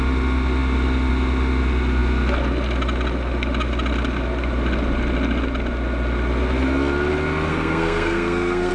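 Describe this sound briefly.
Ultralight aircraft's engine and propeller running steadily at low power.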